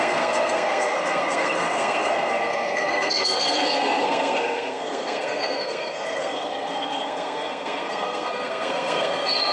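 Radio-controlled model heavy-haul truck running, a steady mechanical sound with a thin high whine, over the busy noise of an exhibition hall; it swells briefly about three and a half seconds in.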